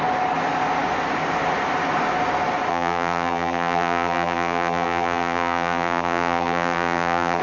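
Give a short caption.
Steady drone of ship and tugboat machinery with a constant mid-pitched hum running through it.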